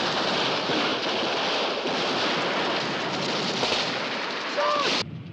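War-film battle soundtrack: a dense, loud din of gunfire and explosions. It cuts off abruptly about five seconds in, right after a brief shout.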